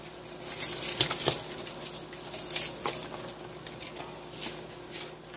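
Sliced onion pieces dropped by hand onto fish in a metal wok, making faint, scattered light ticks and patters at irregular moments, over a faint steady hum.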